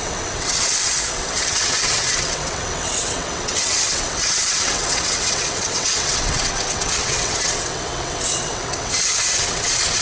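Crushed stone aggregate clattering and scraping as a hand scoops handfuls of chips in a metal sieve and drops them into a cylindrical measure. It comes in irregular rattling bursts about a second apart.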